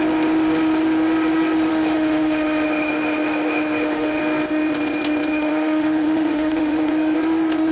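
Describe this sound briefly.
Silver Crest BLW-02 1500-watt blender grinding a glass bottle to powder. The motor runs steadily, its whine rising slowly in pitch, over a harsh grinding and rattling of glass in the jar.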